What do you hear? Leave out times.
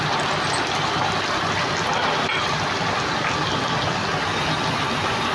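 Leftover-rice cutlets deep-frying in hot oil.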